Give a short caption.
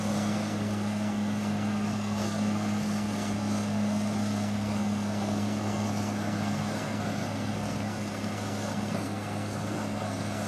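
Jet ski engine running steadily, pumping water up the hose to a jetboard, with a constant low hum and the rush of the water jets spraying down onto the lake.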